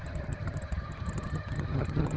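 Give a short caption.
Wind buffeting the microphone of a handlebar-mounted camera on a moving B'twin Rockrider ST100 mountain bike, with a steady low rumble and occasional short knocks from the ride over the paved path.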